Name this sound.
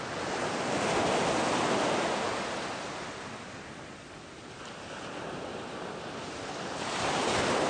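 rushing noise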